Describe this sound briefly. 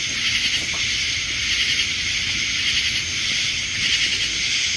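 Steady chorus of insects, a dense high buzz with an even pulsing.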